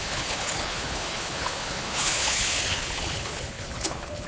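Outdoor ambience on open water: a steady low rumble with the wash of water, rising to a brief louder rush about two seconds in. A faint steady tone comes in near the end.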